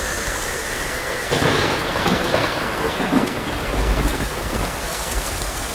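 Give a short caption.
Thunderstorm.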